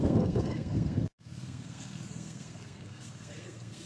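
A man talking over outdoor street noise, cut off abruptly just over a second in, followed by a quieter steady background with faint voices.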